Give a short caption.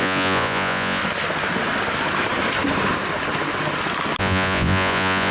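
River water rushing over a shallow rocky bed, a steady hiss with occasional light splashes.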